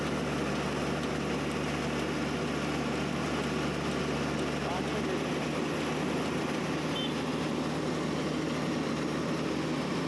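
Diesel engine and hydraulics of a horizontal directional drilling rig running steadily while it bores the cable hole, a constant low hum under a broad machine noise.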